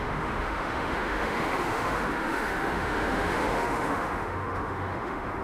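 City street noise with a vehicle going by: a steady rushing that swells in the middle and eases again.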